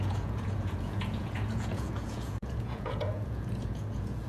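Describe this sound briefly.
Light clinks of a metal spoon and a ceramic plate.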